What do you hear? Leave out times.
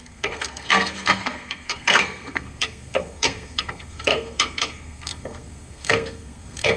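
Socket ratchet clicking in short runs of ticks, turning out the vent plug on a Hydro-Gear ZT-3100 hydrostatic transaxle.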